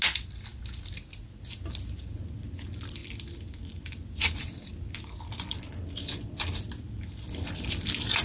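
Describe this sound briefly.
Thick clear slime packed with sprinkles and clay charms being squished, kneaded and stretched by hand. It gives off crinkly, crackling pops and clicks.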